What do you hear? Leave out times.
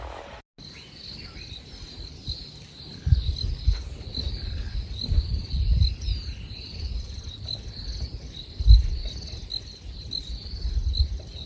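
An insect chirping in a steady run of evenly spaced, high-pitched pulses.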